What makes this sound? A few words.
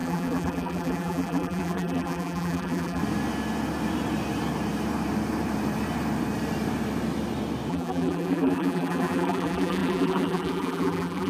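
excavator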